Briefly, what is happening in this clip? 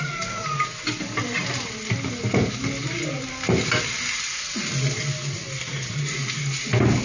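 Goat ribs sizzling in hot fat in an oven roasting tray as they are prodded and lifted with a long metal fork, with a few sharp clicks and knocks of the fork against the tray.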